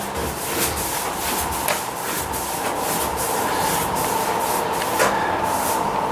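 Paintbrush bristles rubbing across a wooden door in repeated soft strokes, with a sharp click about one and a half seconds in.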